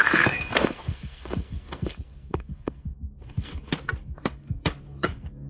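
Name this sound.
thuds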